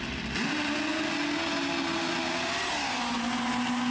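Top Fuel nitro drag motorcycle making a pass. It starts suddenly and loudly about half a second in, and its pitch drops around three seconds in as it goes by and pulls away.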